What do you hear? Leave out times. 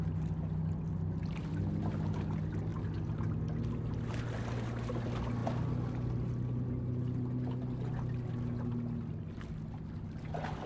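Harbour tour boat's engine running with a steady low hum, with water washing and splashing along the hull and a few brief louder swells of splash.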